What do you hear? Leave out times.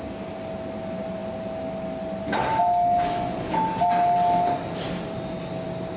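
MTR M-Train electric multiple unit slowing into a station: low running rumble that fades as it brakes, over a steady electrical whine.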